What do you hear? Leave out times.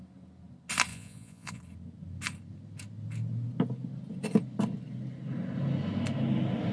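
Sulfur being added to a molten potassium nitrate and sodium hydroxide melt in a stainless steel bowl: sharp clicks and pops at uneven intervals as it flares.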